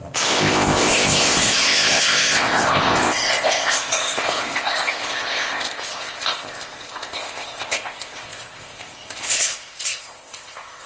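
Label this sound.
tank shot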